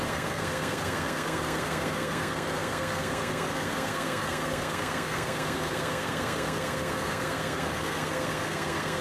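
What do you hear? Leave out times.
Perkins 1106 six-cylinder diesel generator engine running at a steady speed while the droop adjustment on its injection pump is turned to cure the engine hunting.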